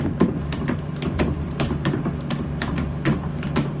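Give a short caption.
Irregular run of light, sharp clicks and ticks from a cat working its way up a sisal-rope cat tower.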